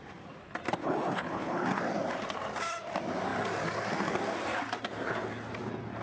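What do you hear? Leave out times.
Skateboard wheels rolling on a concrete bowl, with several sharp clacks of the board and trucks hitting the coping and deck.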